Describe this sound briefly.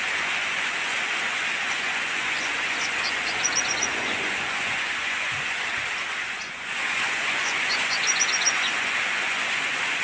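Steady rain falling, with scattered short bird chirps.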